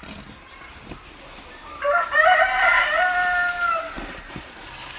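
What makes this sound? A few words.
rooster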